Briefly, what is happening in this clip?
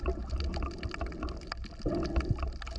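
Water sloshing and gurgling over a steady low rumble.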